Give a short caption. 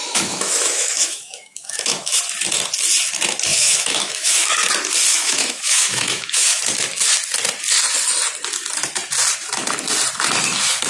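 Scissors snipping through a folded stack of newspaper, the paper rustling and crinkling with each cut.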